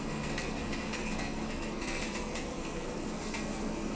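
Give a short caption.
Inside a Mercedes-Benz O405GN2 articulated city bus on the move: its diesel engine drones steadily, the pitch shifting a little now and then, while the cabin fittings rattle and click.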